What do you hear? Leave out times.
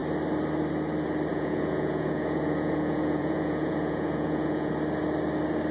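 Cessna 172's piston engine and propeller droning steadily in cruise flight, heard inside the cabin, with a strong unchanging hum.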